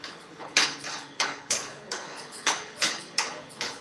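A spoon knocking and scraping against a frying pan while cut almonds are stirred in hot ghee, about two or three sharp knocks a second, unevenly spaced.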